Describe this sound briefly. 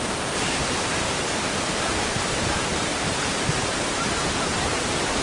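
Wind noise on the camera microphone: a steady hiss.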